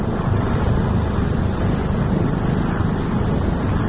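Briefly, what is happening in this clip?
Helicopter hovering at close range, its rotor and turbine engines running as a loud, steady noise, with rotor downwash buffeting the microphone and a thin high whine held throughout.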